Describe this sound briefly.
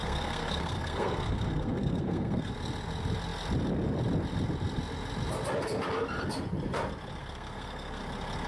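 Caterpillar D8 bulldozer's diesel engine running steadily as the crawler creeps up onto a lowboy trailer, with a few sharp knocks from the tracks and machine.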